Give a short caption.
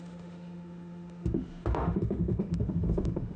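Hands breaking and crumbling a block of gym chalk over a stone mortar.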